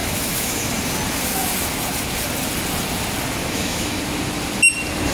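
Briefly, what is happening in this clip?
Indistinct background chatter over a steady hum of store noise.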